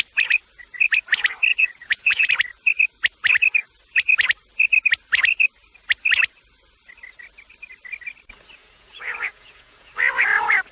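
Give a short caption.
Quail calling, male and female calls mixed: a long run of short chirping notes.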